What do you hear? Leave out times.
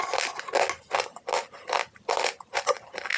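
Slate pencils being bitten and chewed close to the microphone.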